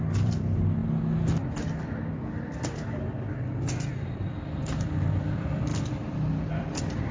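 Metal bangles clinking in short, crisp clicks about once a second as a cotton gamchha towel is swung back and forth to dry long wet hair, over a steady low hum.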